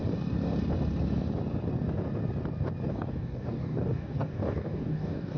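A motorbike engine running at a steady pace while being ridden, with wind rumbling on the microphone.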